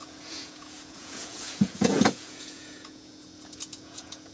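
Handling noises as a pickerel is unhooked with long-nosed pliers: a sharp click, a louder scuffle about one and a half seconds in, then a few light ticks near the end. A faint steady hum runs underneath.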